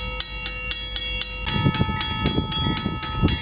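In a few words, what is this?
freight train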